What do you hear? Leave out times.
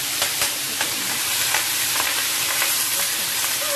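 Baby choy sum sizzling in hot oil in a wok while a spatula stirs and turns the greens.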